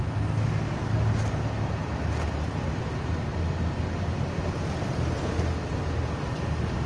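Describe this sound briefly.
Road traffic and running vehicle engines, a steady low hum under a haze of traffic noise.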